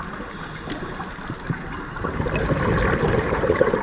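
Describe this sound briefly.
Scuba diver breathing through a regulator.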